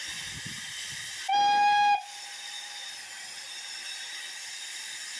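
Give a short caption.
Steam tank locomotive 16440 standing with steam blowing off in a steady hiss.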